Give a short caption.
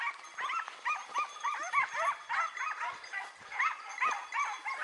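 Hunting hounds yelping in quick, overlapping cries while running a hare.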